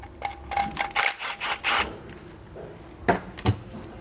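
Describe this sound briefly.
Cordless power tool running in short bursts to spin off the 10 mm nuts holding the oil level sensor to the oil pan, with metallic rattling.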